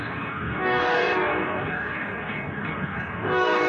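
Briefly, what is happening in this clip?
Horn of an approaching freight locomotive.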